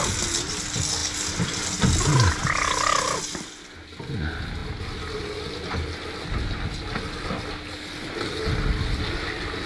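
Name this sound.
faucet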